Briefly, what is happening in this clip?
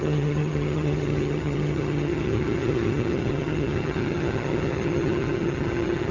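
Land train's engine running.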